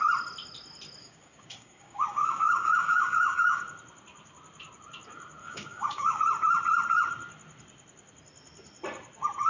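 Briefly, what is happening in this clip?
Night animal calls.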